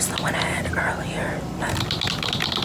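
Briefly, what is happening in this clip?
Typing on a computer keyboard.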